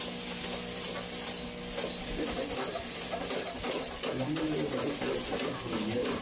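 Foot-pumped Singer treadle sewing machine running, its cast-iron treadle and works rattling with a stream of irregular clicks over a low steady hum.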